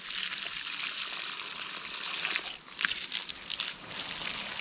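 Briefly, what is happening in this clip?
Water splashing and trickling in an uneven rush, with scattered small ticks.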